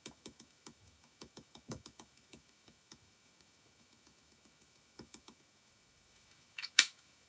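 Light, irregular taps of a paint-pen tip dabbing on card, then a few louder knocks near the end as the pen is set down and the glitter pot is handled.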